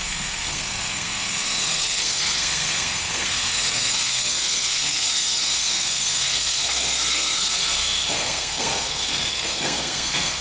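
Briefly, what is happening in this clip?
Pleated mosquito net mesh being slid open and shut along its track by hand: a steady hiss that comes and goes in three long stretches.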